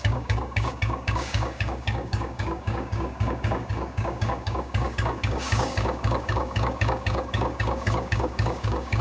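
Single-cylinder motorcycle engine idling through a chrome silencer, making a steady, even 'dug dug' thump of about three beats a second, the Bullet-style exhaust note.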